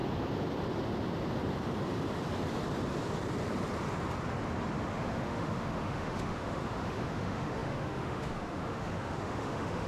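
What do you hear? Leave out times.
Steady rush of a river's whitewater rapids pouring over granite ledges and rocks, with a few faint clicks.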